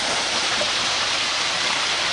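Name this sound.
running water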